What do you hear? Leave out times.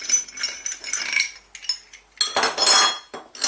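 Irregular metal clinks and knocks from steel motorcycle rear-hub parts being handled and fitted, some ringing briefly.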